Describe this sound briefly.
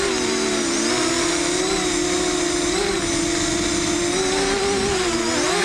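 FPV racing quadcopter's electric motors and propellers whining steadily at high speed.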